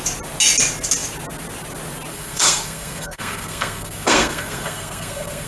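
Metal tongs clicking lightly against the air fryer basket, then the basket pushed into the air fryer with two sharp plastic-and-metal knocks, the second the louder, as it seats in the unit. A short hiss follows near the end, over a steady low appliance hum.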